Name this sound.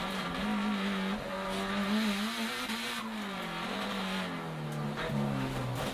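car engine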